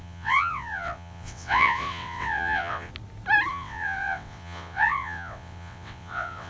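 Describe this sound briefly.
Newborn Labrador Retriever puppies whining and squealing while nursing: about eight short, high, wavering cries.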